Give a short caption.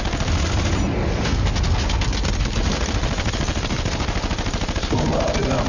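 Sustained automatic rifle fire: rapid shots in a continuous stream throughout.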